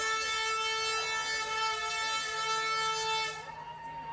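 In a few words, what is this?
air horn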